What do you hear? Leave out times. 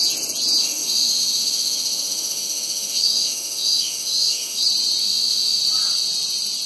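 Cicadas singing: a steady, high-pitched chorus throughout.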